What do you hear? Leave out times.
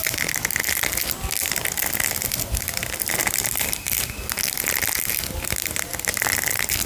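Hairbrush bristles scratched and rubbed right at the microphone: close-up scratchy rustling in repeated strokes.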